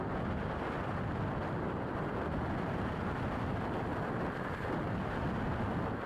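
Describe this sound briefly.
RC model aeroplane in flight heard from its wing-mounted camera: the motor and propeller run hard with a steady droning tone over loud rushing air.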